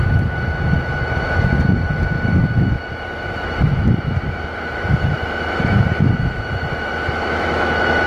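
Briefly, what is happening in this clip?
Vermont Railway diesel-electric locomotive running close by: a steady low engine rumble that swells and eases.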